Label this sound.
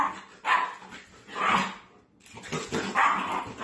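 dog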